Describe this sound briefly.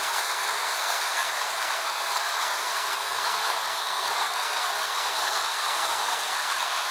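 Toy electric trains running on tinplate track: a steady rattling hiss of small wheels and motors on the metal rails.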